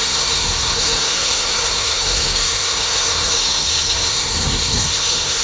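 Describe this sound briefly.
Electric motors and propellers of a small radio-controlled aircraft hovering, heard through its onboard camera.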